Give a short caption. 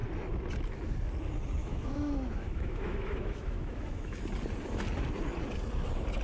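Mountain bike ridden fast down a packed-dirt flow trail: a steady loud rush of tyre roll and wind on the camera's microphone, with the bike's chain and frame clattering over bumps and berms.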